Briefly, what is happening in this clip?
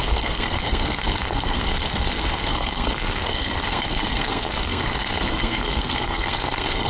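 Water at a rolling boil in a metal saucepan: steady bubbling with many small pops.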